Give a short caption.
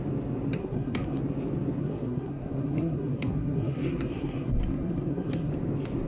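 Chopsticks mixing slippery sliced jellyfish with chili paste on a ceramic plate: soft wet squishing and scattered clicks of the chopsticks against the plate, two of them louder, over a steady low hum.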